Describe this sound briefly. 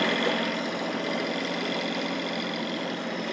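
A sailboat's inboard diesel engine running steadily, a constant hum.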